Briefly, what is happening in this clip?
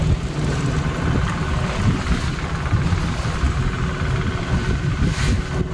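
Outboard motor running steadily, driving a small wooden boat over choppy water: a constant low rumble with a steady hum in it.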